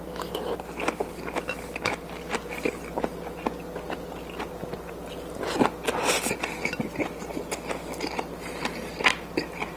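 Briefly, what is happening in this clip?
A person chewing and eating with his hands, with scattered short clicks and taps throughout, over a faint steady hum.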